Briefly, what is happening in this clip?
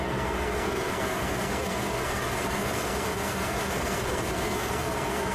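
Cabbage, carrot and mushrooms sizzling in a stainless steel pan over a steady hum.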